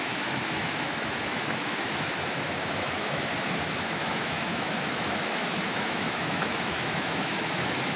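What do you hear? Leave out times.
Bayad waterfall's steady rushing water, a continuous even roar of falling water and its stream that grows gradually louder.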